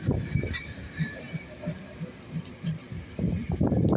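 Passenger coaches rolling past at low speed, their steel wheels thumping rhythmically over rail joints. The clatter grows louder near the end as a group of wheelsets passes.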